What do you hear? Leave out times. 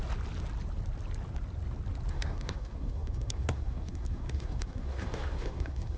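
A crackling fire with scattered sharp pops, a few of them louder, mixed with running, trickling water over a steady low rumble.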